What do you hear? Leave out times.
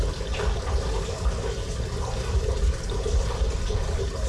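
Floodwater trickling and gurgling steadily into a curb storm drain inlet that is partly clogged with reeds, sticks and litter.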